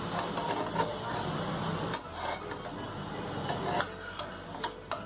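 Thin metal spatula scraping and clicking against a frying pan as it is worked under a cooked pizza base, several short sharp taps spread through, over a steady low hum.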